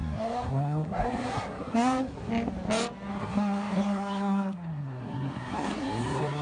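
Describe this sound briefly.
Dirt-track race cars with engines over 1600 cc revving hard and dropping back through gear changes, their engine notes rising and falling over and across one another as they lap the track.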